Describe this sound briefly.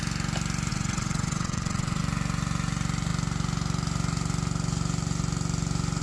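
A small engine running steadily at a constant speed, with an even, rapid pulse.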